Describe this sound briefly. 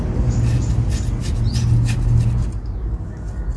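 Birds chirping.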